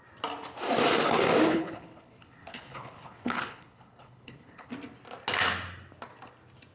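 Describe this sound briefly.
Handling noises from a new ceiling fan's wiring being fitted through its metal down rod: a quick run of about ten clicks.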